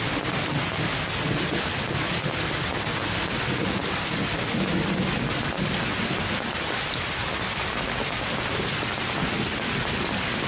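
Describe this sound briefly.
Heavy rain falling steadily on tree foliage, a dense hiss full of separate drop hits.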